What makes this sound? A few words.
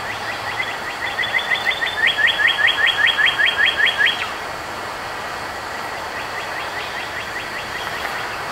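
bird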